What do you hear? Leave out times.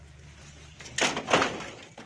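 Several short bursts of rustling and knocking.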